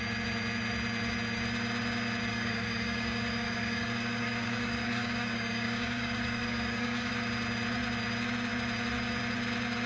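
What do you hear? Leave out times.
Steady engine and propeller drone of the aircraft carrying the camera, holding one even pitch, with a thin high whine above it.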